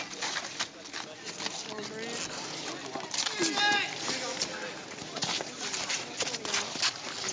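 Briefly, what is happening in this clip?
Brooms and sticks clacking and scraping against each other and the wet pavement in a scrappy broomball scrum, with running footsteps and scattered shouts from the players.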